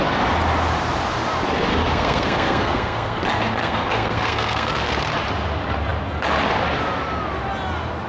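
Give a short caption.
New Year fireworks fired from the Taipei 101 skyscraper: a continuous dense crackle of bursts with repeated louder surges.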